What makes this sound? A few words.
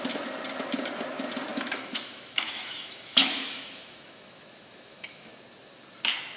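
stand mixer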